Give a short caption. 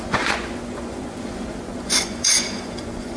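Steel bricklaying trowel tapping a cut brick into place in a brick arch: scattered sharp taps.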